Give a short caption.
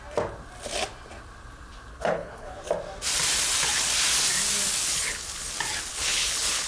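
A few sharp, ringing clanks of cooking utensils.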